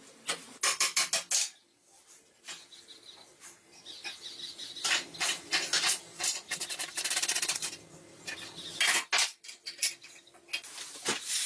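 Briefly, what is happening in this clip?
Workshop sounds of a rusty cast-iron bench vise being taken apart and cleaned.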